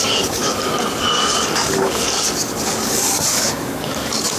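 Pages of a printed book being flipped: a run of soft paper swishes and rustles, with a few light taps from handling.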